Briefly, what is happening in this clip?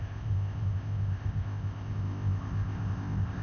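EMD diesel locomotives of a freight train (SD70 and GP-series units) passing close by, their deep engine drone building as they approach.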